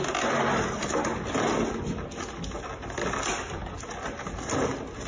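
Rigid clear plastic clamshell packaging crackling and clicking as a bust is worked free of it: irregular crinkles and snaps, the sharpest about half a second in.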